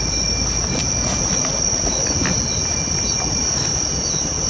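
Night insects calling: one holds a steady high trill while another gives a higher chirp pulsing about twice a second.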